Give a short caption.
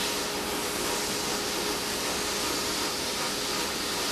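Hawk 3-in-1 WoodPlaner running as a drum sander with 120-grit paper, a steady machine hum underneath, while a Sitka spruce guitar top plate is fed through and sanded thinner.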